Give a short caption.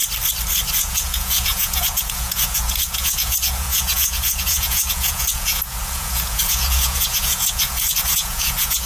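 A small craft knife shaving wood and lead from the point of a colored pencil.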